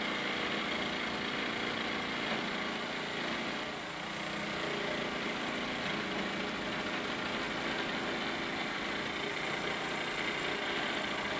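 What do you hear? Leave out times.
Electric jigsaw cutting a circle out of a plywood sheet, running steadily.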